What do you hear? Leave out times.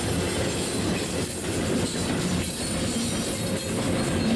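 Double-stack intermodal container cars rolling past: a loud, steady rumble of steel wheels on rail, with a thin steady ringing tone over it and an occasional click.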